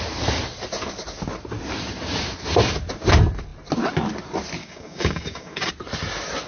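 Handling noise as the Opel Adam's rear seatbelt is pulled out from beside the seatback: rustling of the webbing and hand against the seat and trim, with a soft knock and then a sharp knock about three seconds in.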